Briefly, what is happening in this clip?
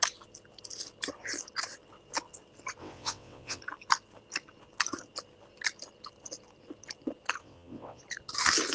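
Close-miked chewing and biting of a glazed braised meat roll: wet, sticky mouth clicks and smacks at an irregular pace.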